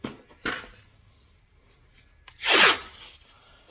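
Painter's tape pulled off the roll in one short rasp about three seconds in, after a couple of light handling clicks.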